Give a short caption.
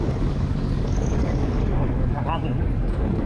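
Motorcycle riding, heard through a microphone inside the rider's helmet: a steady rumble of wind and road noise with the engine running.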